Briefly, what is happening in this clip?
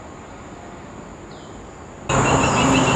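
Tropical forest insects droning steadily at a high pitch.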